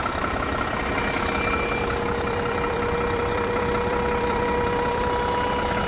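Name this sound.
truck engine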